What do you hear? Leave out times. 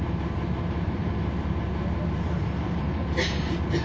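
Cummins ISL9 diesel engine of a NABI 40-SFW transit bus running steadily, heard from on board, with a deep, even drone.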